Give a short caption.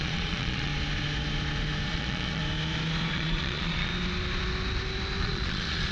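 1998 Suzuki GSX-R 600 SRAD's inline-four engine on the move: the revs drop off.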